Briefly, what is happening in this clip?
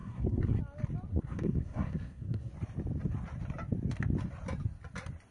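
People talking indistinctly over a low, uneven rumbling noise.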